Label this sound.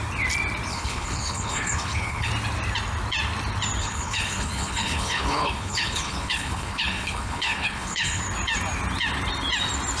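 goose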